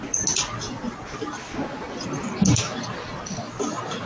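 A few faint clicks over quiet room tone: a small cluster about half a second in, and a louder click with a dull knock about two-thirds of the way through.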